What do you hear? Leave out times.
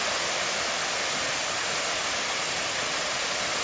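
Floodwater of the swollen River Timiș spilling over a low concrete weir and churning into whitewater: a loud, steady rush of water.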